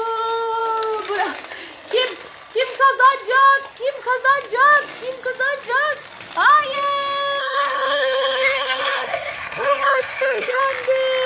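A child's voice making train noises: a long held whistle-like 'oooo', then a run of short rising chugging calls about three a second, then long held tones again.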